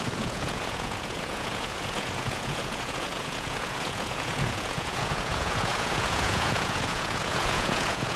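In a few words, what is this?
rain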